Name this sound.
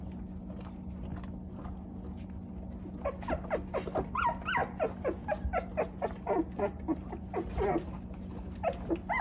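puppy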